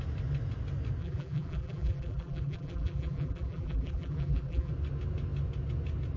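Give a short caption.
Steady low rumble inside the cab of an electric freight locomotive rolling slowly through a yard, without change in level.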